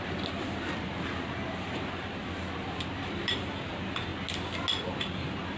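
A few light clicks of makeup brush handles knocking against a glass bowl as the brushes are moved in their soak, over a low steady background hum; the clearest clicks come about three and a half and five seconds in.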